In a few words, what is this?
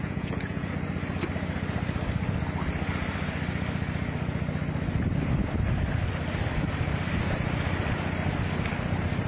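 ambient noise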